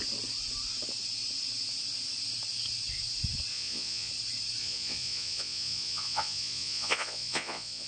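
Scattered crackles and a few sharp crunches of dry edible clay chunks, the loudest two close together near the end, over a steady high hiss.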